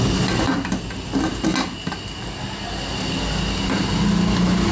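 Metal pressure cooker lid being fitted and locked shut: several sharp clicks and knocks of the lid against the rim and the handles meeting.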